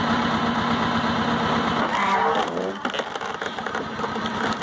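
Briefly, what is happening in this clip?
Tractor-PTO-driven hydraulic log splitter running under load as its ram forces a log through a four-way wedge, the tractor engine and pump giving a steady hum.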